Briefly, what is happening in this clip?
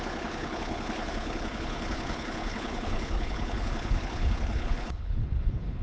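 Outdoor field sound of emergency vehicles at the scene.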